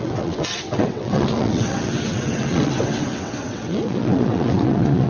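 Vintage wooden Sóller tram rolling on its rails, heard from on board: a steady rumble of the wheels, a sharp clack just under half a second in, and a high metallic wheel squeal from about one and a half to three and a half seconds in.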